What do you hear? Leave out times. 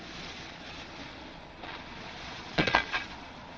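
Steady wind blowing over open ground, with a few short scrapes and knocks of a hand tool digging into dry earth.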